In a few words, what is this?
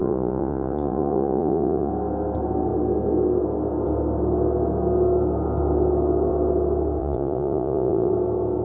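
gong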